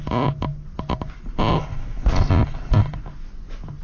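Handling noise from a camera being carried and turned: rustling and a scattering of small clicks and knocks over a low hum.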